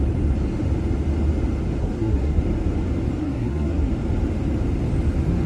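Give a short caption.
Steady low rumble of tyre and engine noise heard from inside a moving vehicle on a highway.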